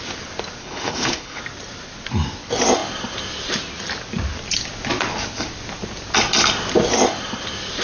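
A man drinking from a wooden cup, a run of short, irregularly spaced sipping and swallowing sounds.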